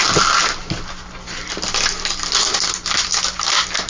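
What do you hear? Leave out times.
Packaging of a Panini Phoenix football card box being torn open and handled.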